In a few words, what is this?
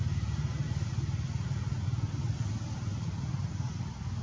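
background rumble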